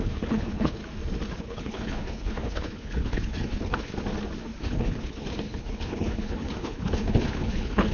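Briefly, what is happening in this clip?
Mountain bike rolling fast down a forest dirt trail: knobby tyres rumbling over dirt and roots, with frequent short rattles and knocks from the bike, and wind buffeting the action-camera microphone.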